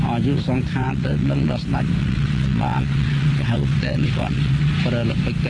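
A man speaking Khmer in a Buddhist dhamma talk, talking continuously over a steady low hum.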